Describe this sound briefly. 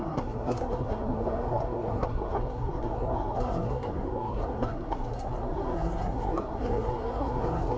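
Small park train running along its track, heard from inside an open carriage: a steady rumble and rattle with a low hum underneath.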